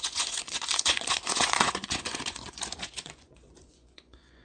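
Shiny foil wrapper of a 2002 Donruss baseball card pack being torn open and crinkled by hand: a dense crackling rustle for about three seconds that then dies away.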